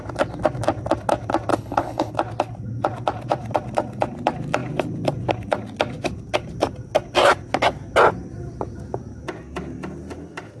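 Kitchen knife slicing green chillies on a cutting board: a steady run of sharp taps, about four a second, with a brief pause. Two louder knocks come a little past the middle, then the tapping turns fainter near the end.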